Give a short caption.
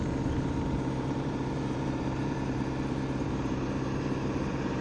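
Radio-controlled rock crawler's electric motor and gearbox whining steadily while it drives, heard up close through the truck-mounted camera.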